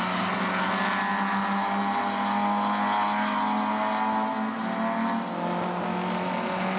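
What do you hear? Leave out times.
Four-cylinder 1300 cc touring-car engines racing past one after another, revving up and down through gear changes, often several cars heard at once.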